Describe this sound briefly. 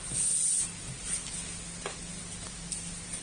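Cross-stitch fabric rustling as it is unfolded and smoothed flat by hand.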